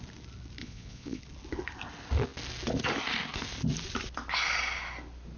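A person drinking beer from a glass mug: a couple of soft swallowing gulps, then a soft hiss near the end.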